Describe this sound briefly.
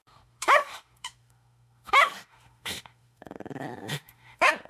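A pug growling and giving several short, sharp barks while tugging at a plush toy held in a person's hand: play growling in tug-of-war.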